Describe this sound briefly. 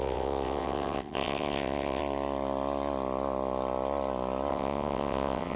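Quad bike engines: one quad revving up and down as it rides the sand dunes, over a steady low engine drone.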